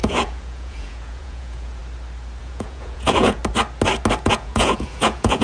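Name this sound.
pen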